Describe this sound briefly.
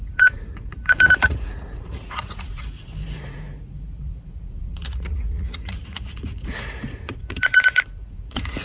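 Handheld two-way radios beeping as their channels are changed.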